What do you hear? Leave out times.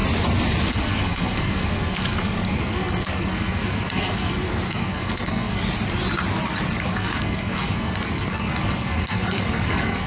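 Close-up eating sounds of dried banana chips being chewed: sharp crackles and mouth clicks at irregular intervals over a steady low hum.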